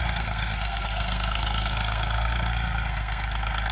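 Ford 3600 tractor's three-cylinder diesel engine running steadily under load while pulling a disc harrow. It exhausts through a non-original aftermarket silencer pipe.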